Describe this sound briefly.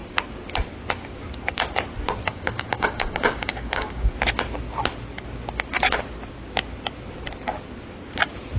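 Long fingernails tapping and scratching on a glossy black surface.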